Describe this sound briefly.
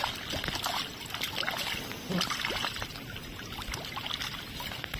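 A hooked arctic char splashing and thrashing in shallow lake water as it is drawn in to the shore, with light sloshing and scattered sharp clicks of pebbles.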